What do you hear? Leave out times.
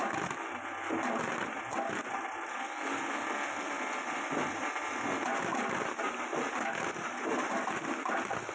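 JG 25 multifunction chopper, driven by an electric motor and belt, running while cassava tubers are fed into it. The blades chop the tubers with many sharp, irregular cracks over the steady noise of the machine.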